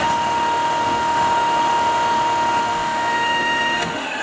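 Grizzly G0891 15-inch, 3 hp spiral-cutterhead planer starting up abruptly and running with a steady whine. About four seconds in it is switched off with a click and begins to wind down, its pitch falling. This is a test run after fitting an idler pulley to take up slack in the feed-roller drive chain, and it runs fine, without skipping.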